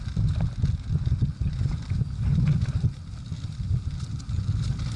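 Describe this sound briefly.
Mountain bike riding a dry dirt and leaf-covered trail: wind rumbling on the camera's microphone, with the rattle and clatter of the bike and its tyres over the rough ground.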